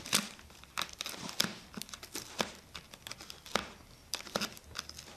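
Plastic wrap on a cardboard parcel crinkling as it is scratched and picked at with a fishing hook, with sharp, irregular crackles.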